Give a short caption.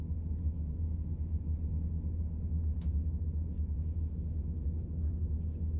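Steady low drone and rumble from inside a British Rail Class 170 Turbostar diesel multiple unit running between stations.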